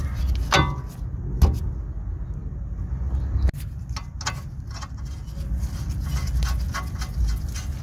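Metal clinks and clicks from a car's track rod end being fitted: its ball-joint stud knocking into the steering knuckle and the nut spun onto the thread by hand. A sharp clink a little under a second in, a few single clicks, then a run of light ticks in the second half.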